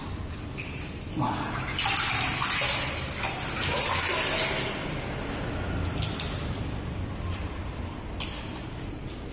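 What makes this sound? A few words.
water splashing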